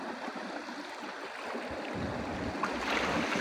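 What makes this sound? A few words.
sea waves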